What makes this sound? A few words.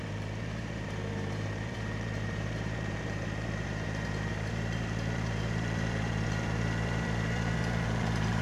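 tractor engine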